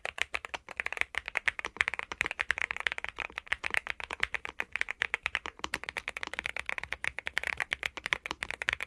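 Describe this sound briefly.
Continuous typing on a NuPhy Gem80 mechanical keyboard with stock Gateron x NuPhy Raspberry linear switches.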